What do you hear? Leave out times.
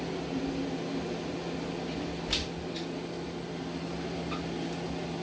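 Steady mechanical hum of a running kitchen appliance, with a few light clicks and knocks.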